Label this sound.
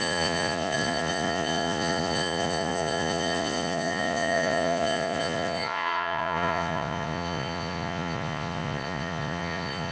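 train horn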